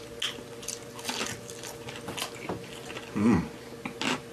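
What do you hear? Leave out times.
Close-miked chewing and mouth sounds from eating a fried pork and vegetable wonton: scattered wet clicks and smacks.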